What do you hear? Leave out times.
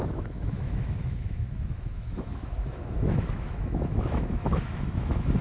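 Wind buffeting the microphone of a camera riding an open chairlift.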